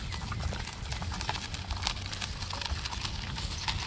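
A two-wheeled hand truck loaded with a heavy sack rolling over a dirt road: its wheels crunch and rattle over grit as a run of small irregular clicks, with footsteps in sandals alongside, over a low steady rumble.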